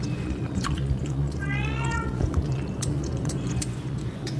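A cat meowing once, about two seconds in, a short cry that rises and falls in pitch. It sits over a steady low hum and light clicks of hands and food on steel plates.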